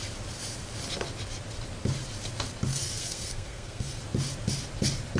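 Hot soldering iron tip being wiped in short strokes across a piece of wet leather to clean it, a scratchy rubbing like writing. The strokes come quicker in the second half, and short bursts of hiss come near the start and about two and a half seconds in.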